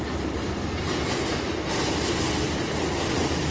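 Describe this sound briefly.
R62A subway train pulling into an elevated station.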